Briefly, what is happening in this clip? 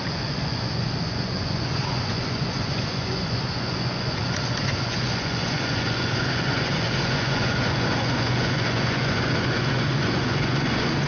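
Outdoor ambience: a steady high insect drone.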